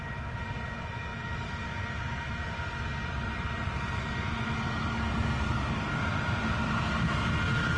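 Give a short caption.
Level-crossing alarm bells ringing steadily while a KiwiRail diesel locomotive approaches.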